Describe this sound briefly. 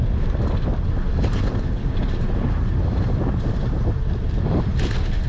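Wind buffeting the microphone of a camera on a moving bicycle: a steady low rumble, with a few brief rattles or knocks as the bike rides over the road surface.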